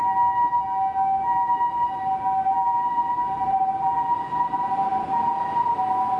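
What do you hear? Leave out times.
Japanese ambulance two-tone "pii-poo" siren alternating steadily between a higher and a lower pitch, from a kei-car-based mini ambulance. Under it.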